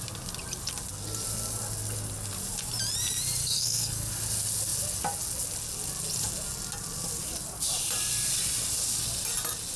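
Sausage, egg and buns sizzling in oil on a flat-top griddle, with scattered clicks of metal tongs and a spatula as the sausage and a bun are turned. The sizzle grows louder about seven and a half seconds in, over a steady low hum.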